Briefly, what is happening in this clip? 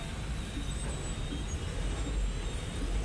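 Steady low vehicle rumble heard from inside a car's cabin.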